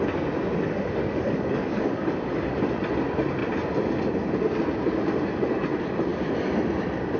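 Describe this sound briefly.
Flatcars and tank cars of a CN manifest freight train rolling past at steady speed: a loud, even rumble of steel wheels on the rails.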